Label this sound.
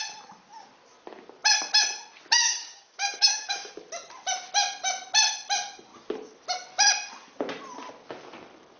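squeaky toy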